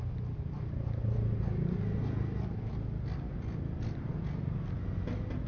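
Road traffic rumble, swelling as a vehicle passes about one and a half seconds in, with a few short clicks near the end.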